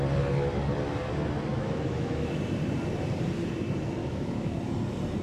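Motorcycle engine running with a pitched note that fades about half a second in, leaving a steady hum of traffic noise.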